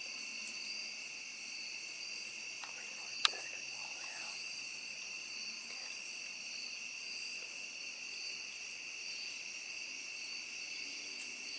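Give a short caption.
Steady evening chorus of insects such as crickets, a continuous high trilling hum.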